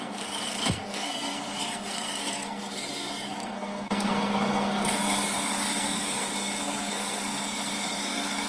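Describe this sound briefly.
Wood lathe running with a steady hum while a turning gouge cuts the spinning wooden blank, a continuous scraping, shaving hiss.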